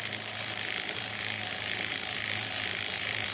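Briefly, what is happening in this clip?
Cordless impact wrench running continuously on the forcing screw of a ball joint puller, pressing a rust-seized ball joint out of a Subaru steering knuckle.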